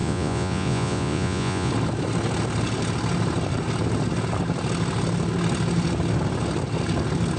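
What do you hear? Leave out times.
English Electric 12CSVT V12 diesel engine of Class 37 locomotive 37403 running steadily under power while hauling the train, heard from the open window of the coach behind, with a rush of wind and wheel-on-rail noise underneath.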